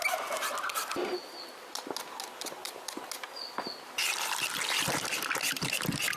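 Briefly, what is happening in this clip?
Handheld vegetable peeler scraping potatoes in quick, irregular strokes.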